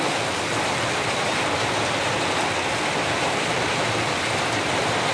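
Hailstorm: hailstones falling thick and steady onto a tiled courtyard, a continuous clatter of countless small impacts.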